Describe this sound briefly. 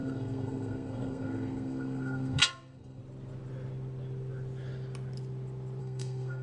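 Metal hand tools, a pick and locking pliers, clinking and scraping against the bandsaw's metal body and nameplate.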